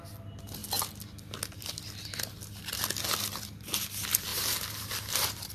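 Rustling and crinkling as a fabric kit bag's pockets are handled and plastic-wrapped items are moved about inside, in many irregular short strokes over a steady low hum.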